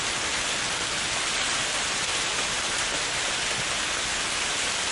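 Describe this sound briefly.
Steady rain falling.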